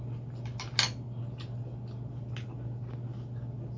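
A fork clinking against a plate a few times, one sharp clink about a second in louder than the rest, over a steady low hum.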